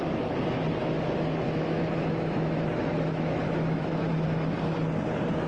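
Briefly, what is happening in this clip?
Caterpillar D8K crawler tractor's diesel engine running steadily under load as it hauls a 463G hydraulic scraper full of topsoil, a constant heavy drone with a fixed pitch.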